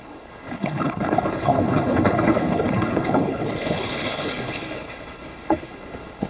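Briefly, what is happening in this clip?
Scuba diver breathing through a regulator underwater.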